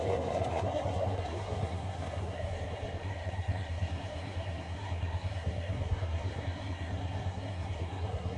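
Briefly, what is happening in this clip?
Drano crystals (sodium hydroxide with aluminum) reacting violently in just-poured boiling water.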